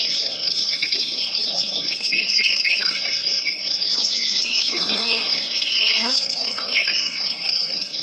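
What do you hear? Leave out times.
A steady, high cricket trill runs throughout, with small birds chirping and twittering over it.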